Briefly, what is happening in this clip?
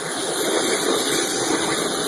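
Waterjet cutter's high-pressure jet cutting a sheet on the water-filled cutting table: a steady, unbroken hiss and rush of water.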